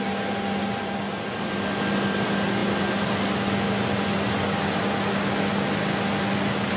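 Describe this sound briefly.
Steady mechanical din of woodworking machinery running in an exhibition hall, with a constant low hum under a broad hiss.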